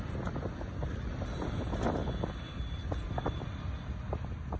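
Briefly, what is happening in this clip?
Wind buffeting the microphone of a moving vehicle, in uneven gusts over a steady low rumble of road and traffic noise.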